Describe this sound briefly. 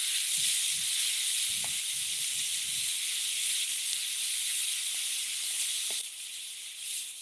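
Sliced red onions sizzling as they fry in a wide steel pan, stirred with a wooden spatula that scrapes against the pan.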